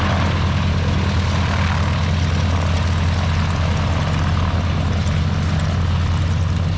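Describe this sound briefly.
Propeller biplanes taxiing, their piston engines running in a steady low drone.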